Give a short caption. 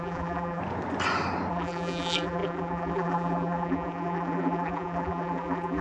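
Steady rushing background noise.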